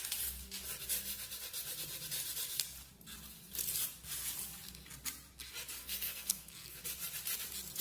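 Utility knife blade cutting through a styrofoam (expanded polystyrene) sheet: faint scratchy, tearing strokes of the blade in the foam, with a few brief pauses.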